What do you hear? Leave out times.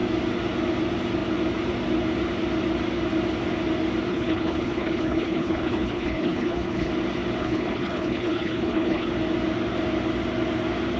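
A 100-watt laser cutter running as it cuts MDF sheet: a steady, even machine hum with a constant low pitch, unchanging throughout.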